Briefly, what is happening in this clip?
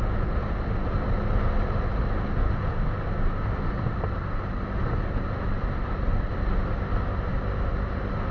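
Motorcycle engine running steadily at cruising speed, with road and wind noise picked up at the handlebars.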